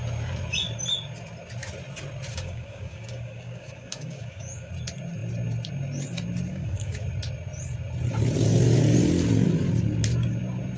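Origami paper being folded and creased by hand: faint crinkles and soft clicks. A few short high chirps sound about a second in, and a louder swell of noise comes about eight and a half seconds in.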